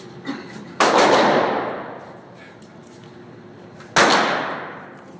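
Two handgun shots about three seconds apart, each followed by a long echo off the walls of an indoor shooting range.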